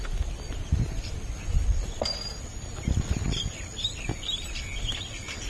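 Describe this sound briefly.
Open-field ambience.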